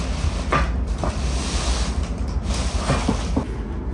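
A few light knocks and clicks, the sharpest less than a second in, over a faint steady hiss.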